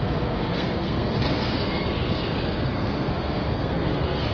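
E259 series Narita Express electric train pulling slowly away from a station platform, giving a steady low rumble of wheels and running gear.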